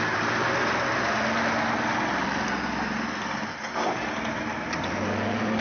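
Scania R620's V8 diesel engine running loud and steady as the tractor-trailer drives slowly past and pulls away.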